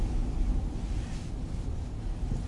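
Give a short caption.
Steady low rumble of engine and road noise heard from inside a vehicle's cabin while driving.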